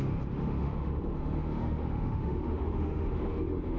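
Honda Click 125 scooter running steadily on the move, its engine sound mixed with loud wind rumble on the handlebar-mounted microphone.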